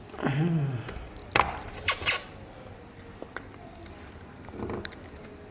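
A glass bowl of chocolate spread clinks sharply a few times on a stainless steel tray about one and a half seconds in, after a short vocal sound. Then come softer wet lip and finger-licking sounds of eating.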